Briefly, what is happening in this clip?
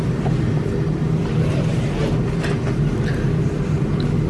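Airbus A320 taxiing, its jet engines at idle making a steady low rumble heard through terminal glass, with a few faint clicks.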